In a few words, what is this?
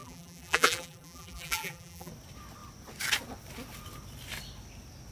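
concrete float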